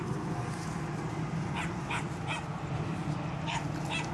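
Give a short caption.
Two young dogs play-fighting, giving short sharp yips, mostly in quick pairs, about nine in all, over a steady low rumble.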